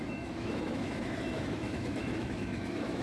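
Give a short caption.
Double-stack intermodal freight train passing close by: steady loud noise of steel wheels running over the rails, with a faint steady high-pitched ringing underneath.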